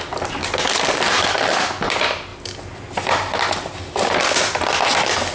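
Crinkling and rustling of protein-powder packaging being opened and handled, in several noisy bouts.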